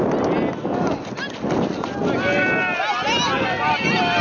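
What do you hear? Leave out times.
Several voices shouting and calling out across a soccer field during play, overlapping.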